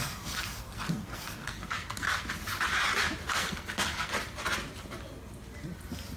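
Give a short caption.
A pug in a dog wheelchair moving about on a wooden floor while a hand pets her: short scratchy rubs and clicks, with a few bursts of breathy noise.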